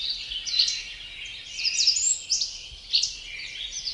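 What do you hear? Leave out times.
Songbirds chirping and singing: quick runs of high notes, one phrase after another with short gaps between.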